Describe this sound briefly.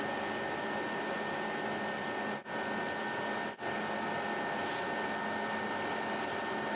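A steady mechanical hum with a faint fixed whine, like a kitchen fan, broken by several short sudden dropouts. Now and then there are brief crinkles of a plastic pack as the squid is unwrapped and handled.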